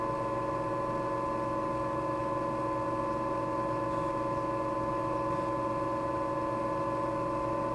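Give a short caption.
Steady hum of an egg incubator's motor.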